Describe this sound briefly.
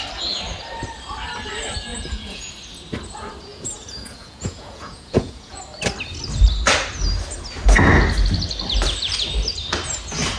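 Small birds chirping.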